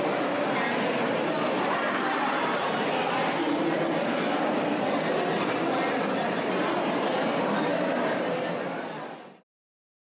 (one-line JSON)
{"title": "Muhlenberg College, West Chew Street, Allentown, PA, USA - Dining hall at 7pm", "date": "2014-12-04 19:00:00", "description": "recording taken in the dining hall at 7pm, the peak time to get dinner", "latitude": "40.60", "longitude": "-75.51", "altitude": "117", "timezone": "America/New_York"}